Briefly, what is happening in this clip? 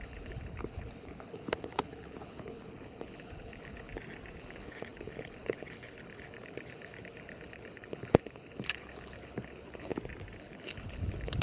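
Scattered light clicks and taps of a bamboo tube and a thin stick being handled, over a faint steady hiss.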